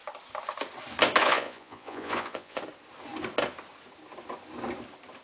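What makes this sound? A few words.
washing machine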